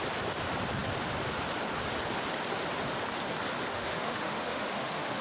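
Shallow rocky mountain stream rushing over boulders in small whitewater rapids, a steady, even rush of water.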